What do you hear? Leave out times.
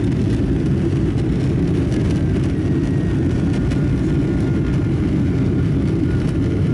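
Airliner jet engines at takeoff thrust, heard from inside the passenger cabin during the takeoff roll and lift-off: a loud, steady, deep rumble.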